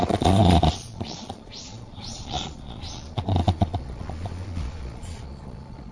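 A bird chirping a quick run of about six short, high calls, faint. Soft scuffs and a few light clicks of steps on gravel and stone come through as well.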